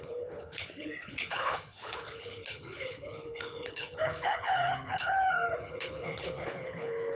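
A rooster crowing once, a drawn-out call about midway that falls in pitch at its end, among scattered sharp clicks and knocks.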